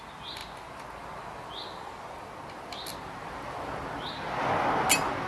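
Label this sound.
bird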